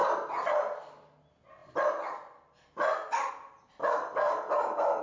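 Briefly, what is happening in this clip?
Five-month-old boxer puppy barking repeatedly.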